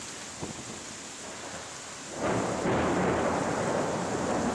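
Heavy thunderstorm rain falling steadily, with a loud rumble of thunder breaking in about halfway through and fading near the end.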